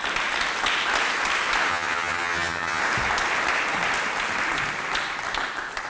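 Audience applauding, many hands clapping together. It starts at once, holds steady and dies away near the end.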